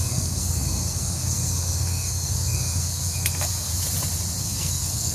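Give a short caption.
Steady high-pitched chorus of insects over a low steady rumble.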